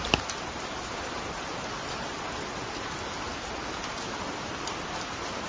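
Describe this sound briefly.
Steady rain falling.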